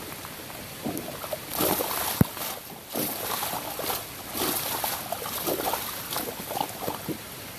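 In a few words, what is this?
footsteps in mud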